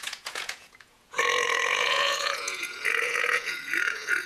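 A man's long, loud burp, drawn out for about three seconds, starting a little over a second in after a few small mouth clicks.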